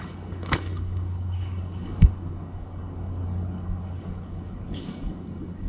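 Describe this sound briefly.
Insects trilling in one steady, high, unbroken tone, with a few footsteps on the trail.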